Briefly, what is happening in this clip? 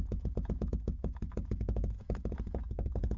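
Bamboo muddler pounding into kinetic sand packed in a glass.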